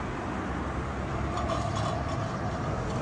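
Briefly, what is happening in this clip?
Road traffic on a multi-lane city street.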